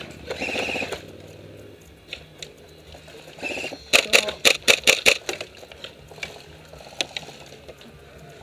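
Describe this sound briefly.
Airsoft guns firing in volleys of sharp, snapping shots.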